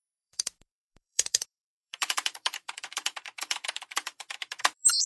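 Typing: a few scattered key clicks, then a fast run of clicks for about three seconds. A short falling chirp follows, then a bell-like ringing tone of several pitches that stops suddenly.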